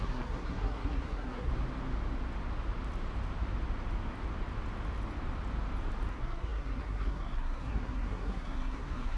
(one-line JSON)
{"title": "Zürich West, Schweiz - Escher-Wyss-Platz", "date": "2014-12-31 12:00:00", "description": "Escher-Wyss-Platz, Zürich West", "latitude": "47.39", "longitude": "8.52", "altitude": "405", "timezone": "Europe/Zurich"}